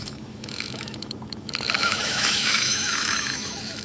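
Spinning reel's drag clicking rapidly as a hooked fish pulls line off against it, the angler suspecting an eagle ray. A quick run of clicks over the first second and a half gives way to a steadier high hiss.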